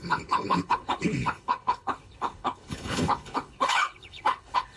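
Young chickens calling with a steady run of short repeated peeps, a few a second, with a brief rustling noise about three seconds in.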